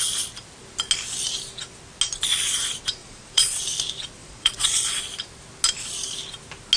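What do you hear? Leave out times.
Straight razor blade honed on a small water-wetted ceramic barber hone.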